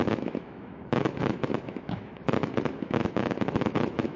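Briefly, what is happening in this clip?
Fireworks display: aerial shells bursting.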